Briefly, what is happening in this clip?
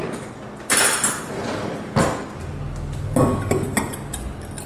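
A utensil stirring a dry spice-and-herb blend in a small glass bowl, clinking and scraping against the glass in irregular taps.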